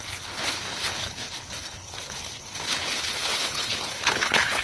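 Light rustling and scratching of hands handling a plastic plant pot and potting soil, with a louder cluster of scrapes about four and a half seconds in.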